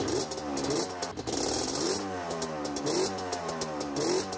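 Yamaha Banshee's twin-cylinder two-stroke engine running and being blipped by hand, the pitch rising and falling back about five times, roughly once a second.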